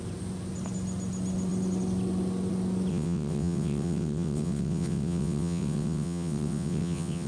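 Steady low mechanical hum of a motor running at an even pitch, with a short thin high-pitched whine about a second in and a few faint clicks.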